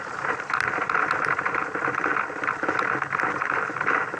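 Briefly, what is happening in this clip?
Off-road vehicle driving a rough, rocky dirt track, heard through a mounted camera.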